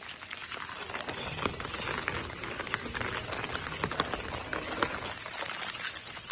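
Light rain falling on garden foliage: a faint, steady patter of drops ticking on wet leaves over a soft hiss. Two brief high chirps come through partway along.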